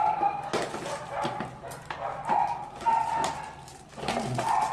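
Crinkling and tearing of foil gift wrap as a present is unwrapped, with several brief high-pitched squeals in between.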